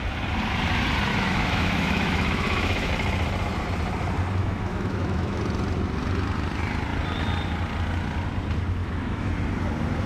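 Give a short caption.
Busy street traffic: a steady rumble of vehicle engines.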